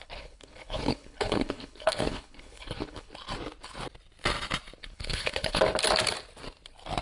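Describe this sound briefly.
Close-miked biting and chewing of a block of refrozen crushed ice.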